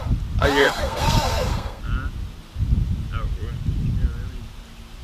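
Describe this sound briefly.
Electric motors of a 1/14-scale radio-controlled dump truck whining in a series of short bursts that rise and fall in pitch as the truck works its dump bed and drives.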